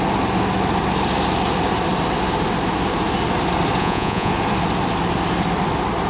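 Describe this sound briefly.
2M62U diesel locomotives' two-stroke 14D40 engines running steadily as the locomotives move slowly through the station.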